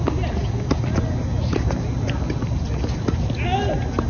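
Tennis balls popping off rackets and bouncing on a hard court during a rally, a series of sharp knocks at irregular intervals. A short voice calls out near the end.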